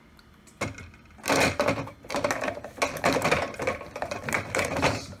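Plastic sippy cups and dishes clattering and knocking against the wire rack of a dishwasher as they are handled: a quick, uneven run of clicks and rattles starting about a second in and stopping near the end.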